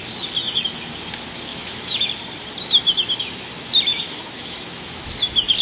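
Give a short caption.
Wild birds chirping.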